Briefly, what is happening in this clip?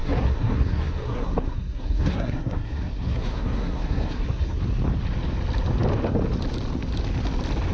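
Mountain bike descending a dirt trail at speed: wind buffeting the camera microphone over the rumble of knobby tyres on dirt, with frequent sharp knocks and rattles from the bike over bumps.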